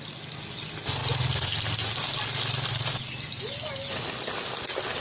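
Chicken masala sizzling in a pan on a wood fire. The sizzle is louder for a couple of seconds starting about a second in, then softer, with a few sharp clicks near the end.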